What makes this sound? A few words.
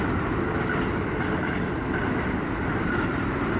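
train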